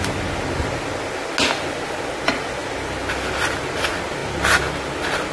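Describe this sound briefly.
A metal spoon clicking and scraping against a glass bowl and a plate as banana pieces are coated in batter and breadcrumbs: a handful of light clicks.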